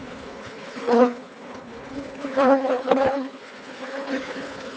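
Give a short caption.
Honeybees buzzing over an opened hive: a steady drone of the colony, with single bees flying close past the microphone again and again, their buzz rising and falling in pitch as they pass.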